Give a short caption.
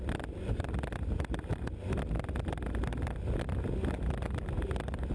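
Alfa Romeo Autodelta 2.5 V6 of a racing hydroplane running steadily under way.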